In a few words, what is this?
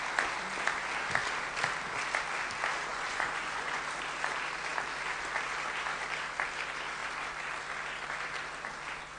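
applause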